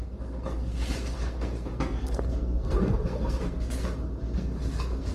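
A dog drinking water, then walking across a wooden floor, heard as a few soft irregular scrapes and knocks.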